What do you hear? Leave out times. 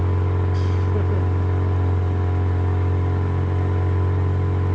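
Outboard motor of a small jon boat running steadily at cruising speed under way.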